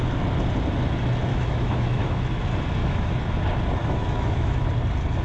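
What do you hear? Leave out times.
Small motorcycle riding at a steady cruising speed: a constant low engine drone under a steady rush of wind and road noise.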